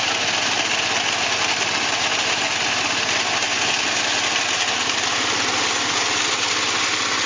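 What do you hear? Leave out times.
Small tractor's engine running steadily while its front-mounted reaper cuts through standing wheat.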